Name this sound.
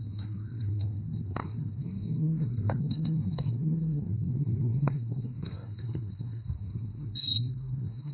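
bird chick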